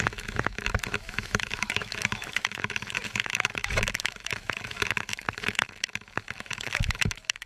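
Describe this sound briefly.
Heavy rain and splashing water hitting the camera in a thunderstorm: a dense, continuous crackle of drops, with voices now and then.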